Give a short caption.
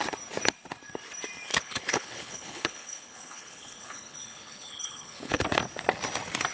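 Paper rustling and crackling as printed leaflets and a warranty card are handled and their pages flipped.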